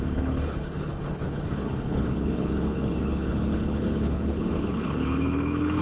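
Motorcycle engine running under way. Its pitch climbs and it gets louder about five seconds in, then it falls away near the end.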